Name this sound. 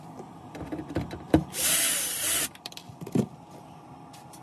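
power screwdriver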